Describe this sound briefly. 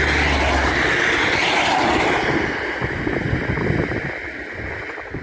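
A vehicle passing by.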